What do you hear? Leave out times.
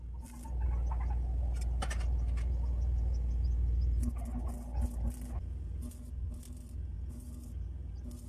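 Arc welding on the steel grill bars.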